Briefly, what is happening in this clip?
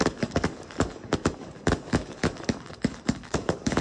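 King Longhorn 245-shot firework cake firing in rapid succession.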